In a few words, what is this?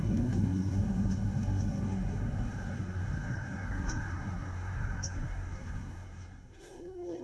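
car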